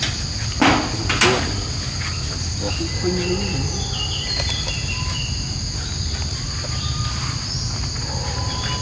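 Steady high-pitched insect chorus, faint, with two short sharp sounds about half a second in, half a second apart.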